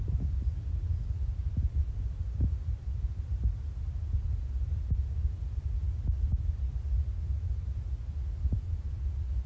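Soft clicks of TI-84 Plus graphing calculator keys being pressed one at a time, irregularly a second or two apart, over a low steady hum.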